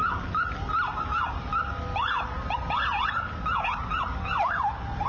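Sirens on a column of police motorcycles, several going at once, in quick rising-and-falling yelps of about two sweeps a second, over a steady low rumble.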